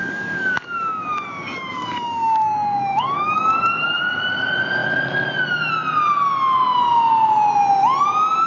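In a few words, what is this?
ambulance siren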